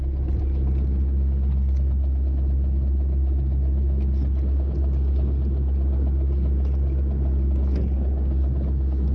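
Small fishing boat's motor running steadily, a constant low drone, with a few light clicks over it.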